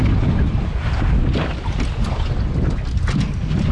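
Wind rumbling and buffeting on the microphone in a small open boat on choppy water, with a few faint knocks.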